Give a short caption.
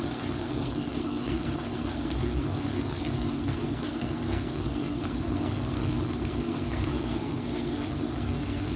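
Curry chicken sauce simmering in an electric pot: faint, steady bubbling with a few small pops.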